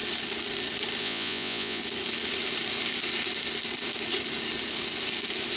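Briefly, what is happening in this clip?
Small fish frying in a non-stick frying pan.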